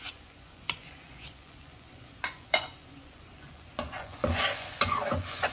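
A few separate sharp clicks of a knife against a steel plate, then, about four seconds in, masala sizzling in a metal kadai as a slotted metal spatula stirs and scrapes it; the masala has cooked down to the point where the oil separates.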